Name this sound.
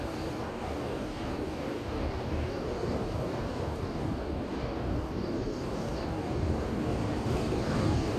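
ambient noise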